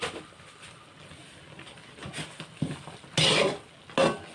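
A metal ladle knocking and scraping against an aluminium wok while ber fruit are stirred, in a few short clatters, the loudest about three and a half seconds in.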